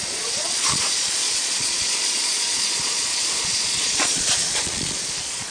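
Water hissing steadily from a hose during drain clearing, with a few faint knocks, easing off near the end.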